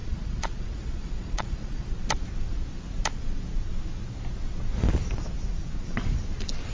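Sharp clicks, about one a second, over a steady low hum, with a brief rustle about four and a half seconds in and three quicker clicks near the end.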